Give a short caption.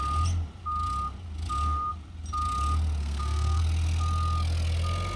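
LPG forklift engine running and revving up now and then.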